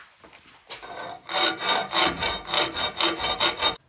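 Short back-and-forth scraping strokes of a hand tool on steel angle iron, about three a second, starting about one and a half seconds in, with the steel ringing.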